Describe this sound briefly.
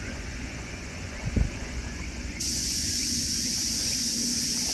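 Steady high-pitched chorus of insects.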